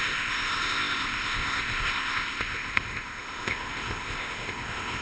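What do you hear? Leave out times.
Skis hissing and scraping over packed snow on a steady downhill run, mixed with wind rushing past the camera's microphone.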